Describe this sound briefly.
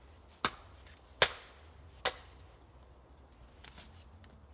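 Wood knocking on wood as hazel poles are handled and fitted into the shelter frame: about seven sharp knocks at uneven intervals.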